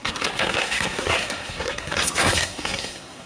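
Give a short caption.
Wide roll paper rustling and scraping as it is handled and pushed by hand into a large-format plotter's feed slot, with irregular knocks against the plotter's casing.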